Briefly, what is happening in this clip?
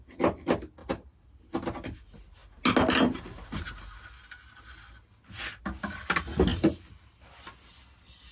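Hand tools and wooden crib parts being handled on a woodworking bench.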